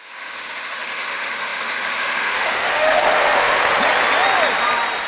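Crowd applauding and cheering, swelling up from silence over the first few seconds, with a couple of short whoops. A brass fanfare starts just before the end.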